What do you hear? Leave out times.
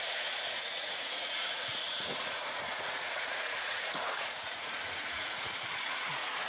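Lionel O gauge model freight train running round the track: the steady whir and clatter of the locomotive's motor and wheels on the metal rails, with a few sharp clicks.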